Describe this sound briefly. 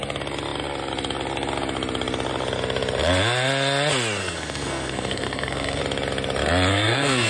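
Husqvarna 455 Rancher two-stroke chainsaw cutting through a log at full throttle.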